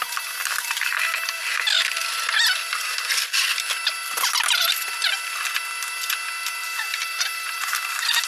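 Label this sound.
egg turner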